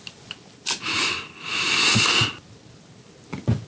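Asthma inhaler being used: a sharp click about a second in, then breathy hissing through the mouthpiece, the second breath longer. A couple of faint clicks follow near the end.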